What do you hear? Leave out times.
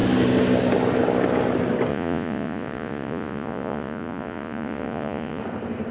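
Passing road traffic.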